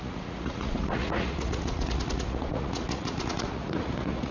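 Paintball markers firing in several rapid strings of sharp pops, about ten shots a second.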